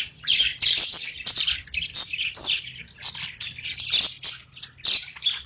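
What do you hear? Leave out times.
Pet budgerigars chattering: rapid high chirps and warbling run almost without a break.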